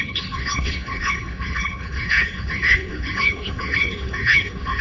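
A flock of farmyard birds calling over and over, fairly faint, with short calls coming about twice a second.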